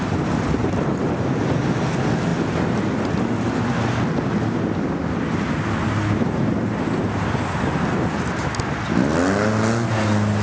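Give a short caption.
BMW E30 318is rally car's four-cylinder engine being driven hard on ice.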